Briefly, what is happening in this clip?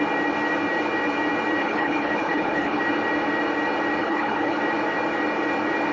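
Manual lathe single-point cutting a thread on a long 316 stainless steel bar.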